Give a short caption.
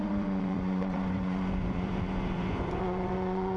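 Sport motorcycle engine pulling hard as the rider works through a run of bends. Its pitch climbs under throttle, drops sharply at each gear change, and sinks again as the bike slows for the corners. Wind rumbles on the microphone underneath.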